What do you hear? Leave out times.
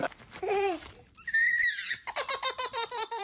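Baby laughing hard: belly laughs in quick repeated bursts.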